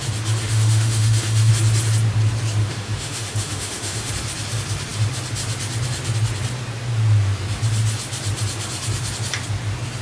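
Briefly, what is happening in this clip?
Sponge-tipped applicator rubbing pan pastel onto drawing paper.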